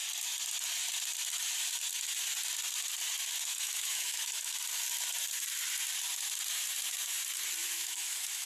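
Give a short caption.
Model trains running on the layout track.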